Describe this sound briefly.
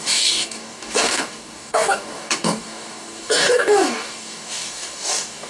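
A person coughing in several short bursts.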